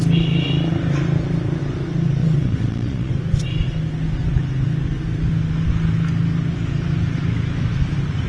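Electric hair clipper running with a steady low buzz as it trims short hair around and above the ear.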